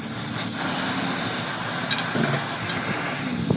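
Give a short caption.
Gas welding torch flame hissing steadily as filler rod is melted into a crack in an alloy wheel rim, with a few faint ticks.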